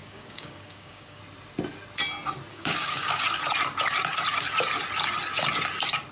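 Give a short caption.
A fork whisks briskly through a thick yogurt-and-lentil mixture in a stainless steel pot, scraping against the pot's metal sides. A few faint taps come first.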